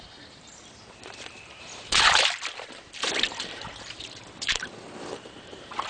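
Shallow creek water sloshing and splashing in three separate bursts. The first, about two seconds in, is the loudest.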